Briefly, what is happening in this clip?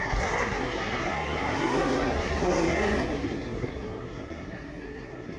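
Motorway traffic passing.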